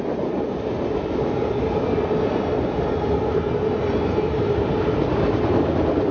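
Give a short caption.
Freight train passing.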